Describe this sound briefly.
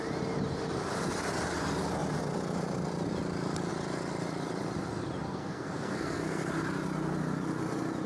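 Motor engines running, their pitch shifting up and down over a steady rumble.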